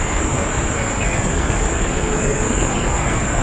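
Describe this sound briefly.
Insects trilling steadily in one unbroken high-pitched tone over a constant hiss.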